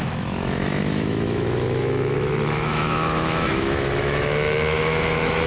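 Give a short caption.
Ohvale 110M mini GP bike engine recorded onboard, revving up under acceleration and falling off again into corners several times.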